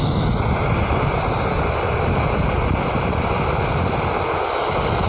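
Steady static hiss from a Midland Alan 42 Multi CB handheld's speaker while it listens on an empty channel, with no station coming through, mixed with gusty wind buffeting the microphone.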